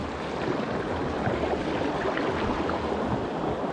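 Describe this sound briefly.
Shallow creek water rushing steadily over a riffle around a kayak.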